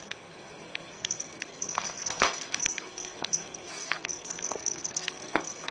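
A kitten scuffling and rolling inside a cardboard multipack sleeve on carpet: cardboard scraping and rustling with scattered knocks. It gets busier about two seconds in, and the loudest knock comes shortly after.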